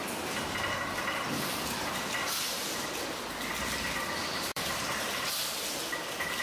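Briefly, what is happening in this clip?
1904 Glenfield & Kennedy Woolf compound rotative beam engine running under steam: a steady mechanical clatter and hiss from its linkages and rods.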